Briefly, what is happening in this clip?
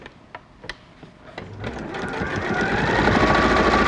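Domestic sewing machine sewing a straight-stitch seam: a few small clicks.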